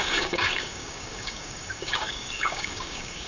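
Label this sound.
rustling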